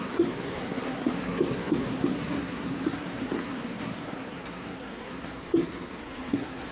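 Dry-erase marker writing on a whiteboard: a run of irregular taps and short strokes as symbols and numbers are written, with the sharpest tap about five seconds in.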